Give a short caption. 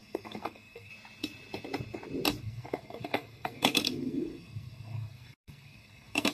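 Electric hand mixer beating whipped cream with melted chocolate and crushed Oreo in a glass bowl.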